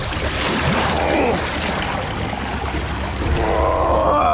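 River water splashing and dripping as a large piraiba catfish is hauled by hand over the side of a boat, out of a strong current.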